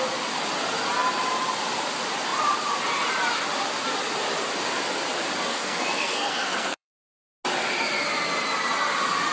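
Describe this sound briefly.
Steady rush of splashing, pouring water from water-park play equipment, with faint children's voices and shouts mixed in, echoing in a large indoor hall.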